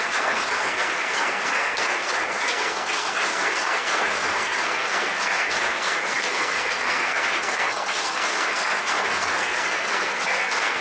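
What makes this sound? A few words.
applause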